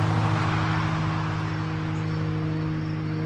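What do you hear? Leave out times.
A vehicle passing.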